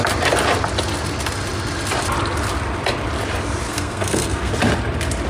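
Hands turning raw meat and sprinkling seasoning over it in a plastic basin: a few soft taps and wet squelches over a steady low hum.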